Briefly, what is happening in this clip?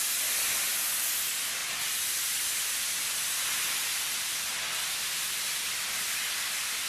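LNER A4 three-cylinder Pacific steam locomotive pulling away with its cylinder drain cocks open, blowing a loud, steady hiss of steam.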